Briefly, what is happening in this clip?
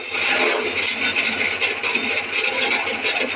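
Chaff cutter running and chopping dry hay fed into it by hand: a loud, steady, dense rattling and scraping clatter.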